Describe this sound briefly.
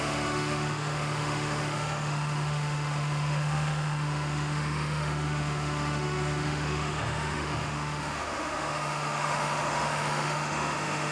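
Diesel engines of a Cat telehandler pushing chopped corn silage and a John Deere tractor packing the silage pile, running steadily with the engine note shifting several times.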